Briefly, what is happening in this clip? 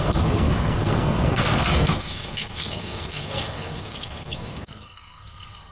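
Hot oil sizzling and crackling in a kadai as deep-fried sukhiyan balls, fried to doneness, are lifted out on a wire spider strainer.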